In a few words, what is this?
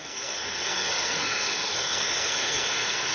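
steam locomotive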